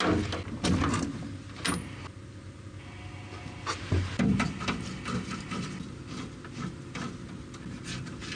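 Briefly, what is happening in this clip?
Irregular clicks, knocks and rattles of cables, plugs and computer hardware being handled and unplugged.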